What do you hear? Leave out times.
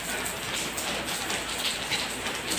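Steady rain falling on a surface, an even patter with scattered louder drops.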